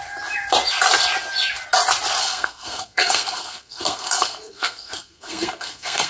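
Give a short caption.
Chopped berries being mixed into a green chili and coriander mixture in a metal pot: repeated clinks and scrapes of metal.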